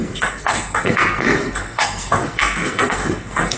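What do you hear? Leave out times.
Table tennis rally: the ball clicks sharply off the bats and the table, back and forth, many times in quick succession, with the hall adding a slight echo.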